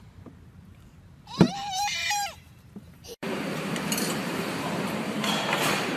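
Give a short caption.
A toddler's voice.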